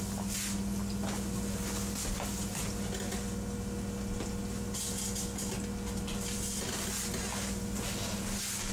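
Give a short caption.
Kitchen clatter: scattered clicks, knocks and light bumps of cupboards and utensils over a steady low hum.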